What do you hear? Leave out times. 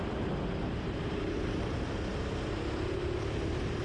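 Kart engine running hard at speed, its pitch rising and falling a little through the corners.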